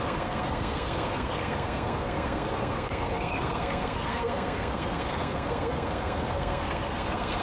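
Open countryside ambience: a steady low hiss with scattered short bird chirps, and a single sharp click about two and a half seconds in.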